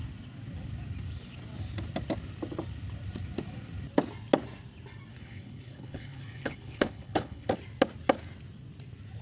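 Hammer striking nails into wooden shuttering planks: a few light taps, then two sharp strikes about halfway through and a run of five strikes, about three a second, near the end.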